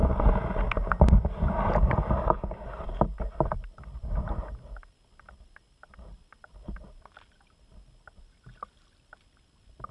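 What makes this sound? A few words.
water sloshing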